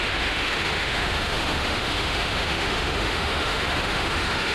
langenfeld, steel factory
industrial production - recording inside a factory hall of the steel company schmees - here: abspritzen der stahlform mit wasserdrucksstrahl
soundmap nrw/ sound in public spaces - in & outdoor nearfield recordings
Langenfeld, Germany, 22 July, 13:40